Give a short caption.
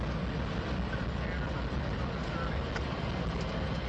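Norfolk Southern GE diesel-electric locomotives passing close by.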